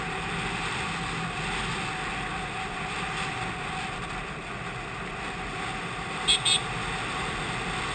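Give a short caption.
A TVS Apache RTR 180's single-cylinder four-stroke engine running while the motorcycle rides along, heard through steady wind noise on the microphone.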